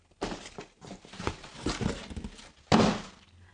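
Cardboard boxes being handled: a few light knocks and scrapes, then a loud thud about two and a half seconds in as a boxed robot vacuum is set down on the table.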